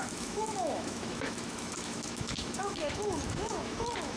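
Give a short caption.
Soda glugging and gurgling in a 2-liter plastic Coca-Cola bottle as it is drunk from, in short uneven gulps, with a few sharp clicks.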